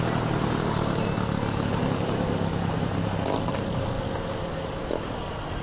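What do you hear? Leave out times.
Yamaha XJ6 inline-four motorcycle engine heard from the rider's seat, pulling steadily under way.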